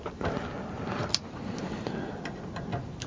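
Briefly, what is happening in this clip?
Scattered small clicks and rattles of hand work: a 3 mm screw and a tool being handled and worked while the extruder is fastened to the 3D printer's carriage.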